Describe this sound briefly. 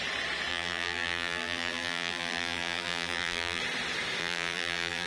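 Band sawmill running steadily, its blade ripping lengthwise through a squared waru gombong log, with a steady high whine over the noise of the cut.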